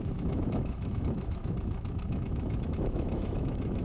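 Wind buffeting the microphone over the steady running of a 25 hp Yamaha outboard motor, holding the boat at slow trolling speed.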